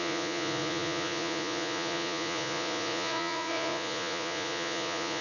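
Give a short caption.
CNC router carving a foam surfboard blank: a steady two-tone spindle whine over the rush of the dust-extraction hose.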